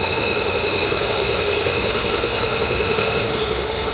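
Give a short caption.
Caterpillar 623E elevating paddle scraper's diesel engine working under load while the scraper loads dirt, running steadily.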